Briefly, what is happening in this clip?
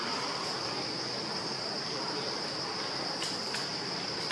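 Insects buzzing in a steady high-pitched drone over forest ambience.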